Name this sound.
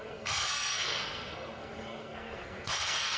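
hiss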